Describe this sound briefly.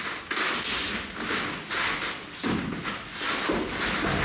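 Irregular scuffing and rustling of feet shuffling on training mats and clothing moving as two men close in and grapple, with a few soft body-contact thuds.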